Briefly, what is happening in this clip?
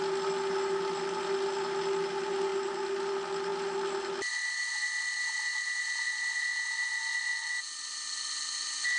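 Benchtop lathe running while a cut-knurling tool cuts a knurl into a hollow iron pipe: a steady motor whine over the noise of cutting.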